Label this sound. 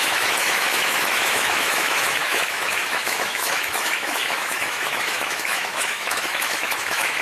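audience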